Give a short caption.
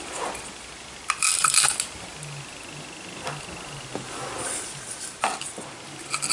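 Velcro ripping as the slices of a plastic toy pineapple are pulled apart.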